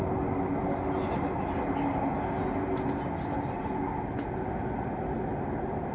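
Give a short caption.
Elizabeth line train running steadily, heard from inside the carriage: a continuous rumble and rush of wheels and air that keeps up the whole time without a stop.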